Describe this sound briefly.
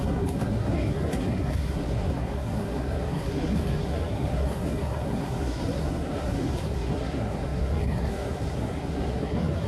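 Passenger train running along the track, a steady low noise of the moving train heard from inside the carriage.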